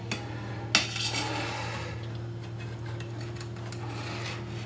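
Two light clinks of metal kitchenware about half a second apart in the first second, then a little handling noise, over a steady low hum.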